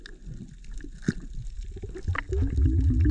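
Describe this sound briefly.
Action camera underwater.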